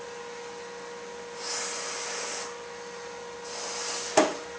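Breath blown into a rubber balloon to inflate it: two long, airy puffs, the second ending in a sharp click about four seconds in. A faint steady electrical hum runs underneath.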